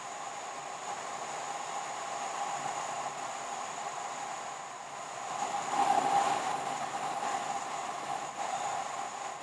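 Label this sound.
car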